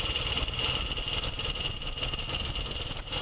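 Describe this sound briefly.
A vintage motorcycle's engine running as it rides along at a steady speed, heard from the rider's seat, with a steady high whine running through it.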